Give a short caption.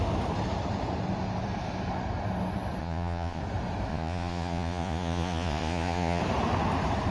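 Road traffic with heavy diesel vehicles, lorries and buses, passing close by: steady engine drone and tyre noise.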